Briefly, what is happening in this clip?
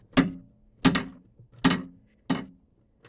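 Socket wrench on an extension tightening the bolts of a truck's battery hold-down bracket.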